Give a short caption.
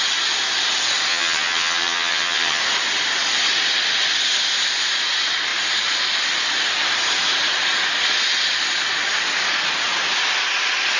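LMS Stanier Black 5 4-6-0 steam locomotive venting steam low down in a loud, steady hiss that never lets up, with no exhaust beats. The steam cloud engulfs the microphone.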